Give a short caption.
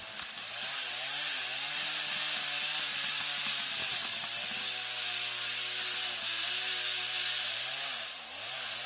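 Chainsaw running hard as it cuts into a bamboo culm, its engine pitch rising and sagging again and again under load.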